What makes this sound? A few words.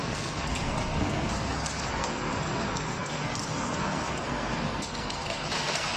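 scrap metal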